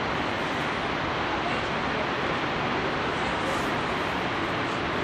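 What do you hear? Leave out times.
Steady, loud rush of Niagara Falls' water pouring over the crest, a dense unbroken noise that never lets up.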